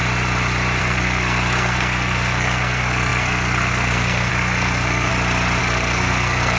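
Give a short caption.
The gasoline engine of a BCS 732 two-wheel walking tractor runs steadily while driving a rotary plow that throws soil to raise a bed.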